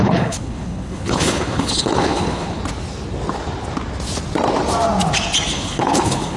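Tennis ball struck by racquets and bouncing on a hard court during a baseline rally: a series of sharp pops spaced a second or so apart.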